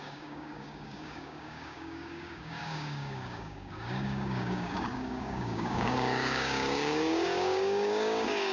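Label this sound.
race car engine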